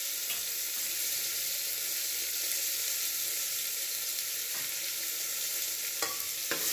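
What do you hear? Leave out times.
Hot oil frying chopped green chillies and sliced tomatoes in a pot.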